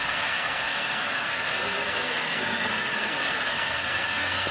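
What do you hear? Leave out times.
8-axis CNC machine running a pitch-circle drilling cycle in automatic mode on a large casting: a steady machine noise with several held whining tones over a light mechanical rattle.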